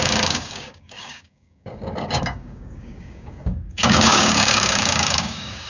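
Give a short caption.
Cordless impact wrench running in about seven short bursts, spinning the nuts off the rear sway bar end links.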